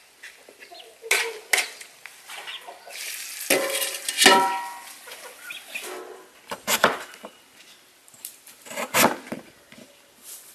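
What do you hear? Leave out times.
A crinkle-cut knife chopping peeled potatoes on a wooden cutting board.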